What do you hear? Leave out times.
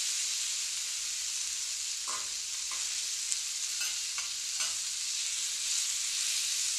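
Food sizzling steadily on a hot teppanyaki griddle, with a few light clicks and taps here and there.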